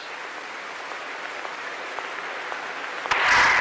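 Audience applause, steady, with a louder burst of noise near the end.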